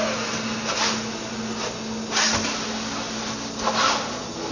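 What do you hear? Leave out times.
Steady hum of commercial bakery equipment, with about five short scraping swishes as loaves are slid into a deck oven on a peel board.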